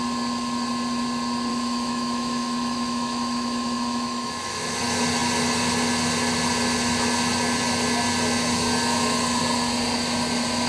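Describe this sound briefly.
Stationary electric train's underfloor auxiliary equipment humming steadily, a constant low tone over a hiss.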